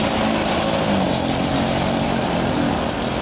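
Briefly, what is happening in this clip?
Lawnmower's Sachs KM3 110 cc Wankel rotary engine running while mowing grass, its pitch sagging and recovering several times.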